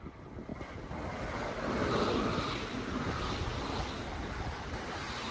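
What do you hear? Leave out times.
JR West Shirasagi limited express electric train approaching and passing a station platform at speed.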